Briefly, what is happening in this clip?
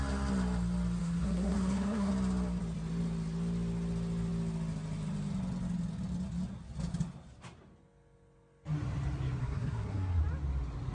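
Engine of a VAZ-2101 Zhiguli, billed as a powerful swap, running loudly through its exhaust, with its revs rising and falling several times.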